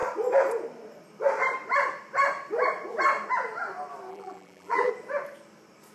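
A dog barking in quick runs: two barks, then about six in a row, then two more about five seconds in.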